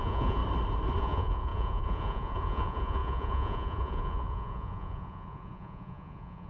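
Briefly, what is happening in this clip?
Motorcycle riding at speed: a loud, steady roar of engine, wind and tyres with a faint steady whine.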